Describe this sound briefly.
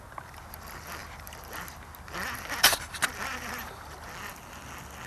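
Baitcasting reel being cranked to bring in a small hooked bass, over a low steady rumble.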